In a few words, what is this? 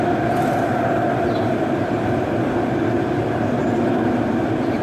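background noise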